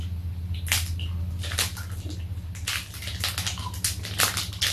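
Eating a plastic-wrapped fish-shaped ice cream wafer sandwich: a dense run of close crackles and chewing noises from about a second in, over a steady low hum.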